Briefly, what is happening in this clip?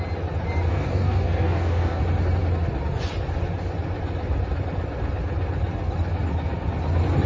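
2007 Hino FS 700 truck's diesel engine running just after starting.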